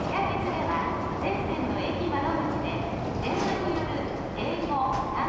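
Steady rumble of a subway train at a station platform, with people's voices over it.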